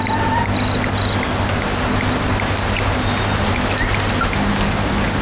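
Crickets chirping: short pulsed chirps and high ticks repeating about twice a second over a steady hiss.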